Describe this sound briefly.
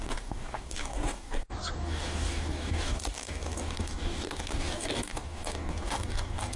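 Close-miked biting and crunching of frozen ice treats: dense, sharp cracks of ice breaking between the teeth, with chewing.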